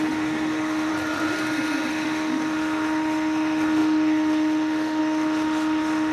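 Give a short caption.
Samsung POWERbot robot vacuum running, its suction motor giving a steady hum with a constant whine.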